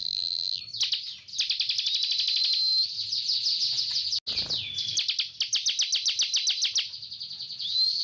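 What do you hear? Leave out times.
Bar-winged prinia (ciblek kristal) singing continuously and loudly.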